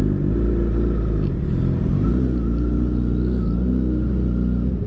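Honda CBR1000RR Fireblade's inline-four engine running at low revs as the bike pulls away, its pitch dipping and then rising a little with the throttle.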